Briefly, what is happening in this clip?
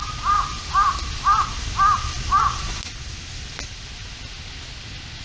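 A crow cawing.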